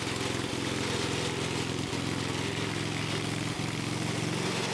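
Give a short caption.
Small engine of a homemade ice resurfacer running steadily as it drives laps on the ice, its pitch wavering a little.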